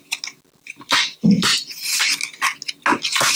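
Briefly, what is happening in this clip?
Tarot cards being dealt one at a time from the deck onto a table: a series of faint snaps and brief swishes as each card is slid off and laid down.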